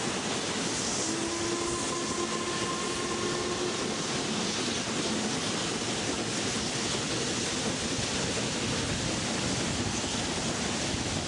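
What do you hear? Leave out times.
Four saddle-tank steam locomotives working hard at the head of a train, their exhausts blurring into one continuous, loud thrash together with the running noise of the coaches, heard from a carriage window.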